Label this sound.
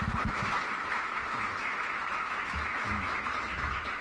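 applause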